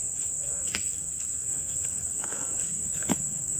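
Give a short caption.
Steady, high-pitched drone of insects calling in the woods.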